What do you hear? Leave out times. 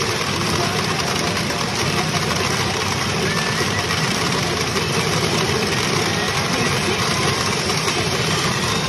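Steady, dense din of a pachinko parlor, an even wall of mechanical noise with no distinct events.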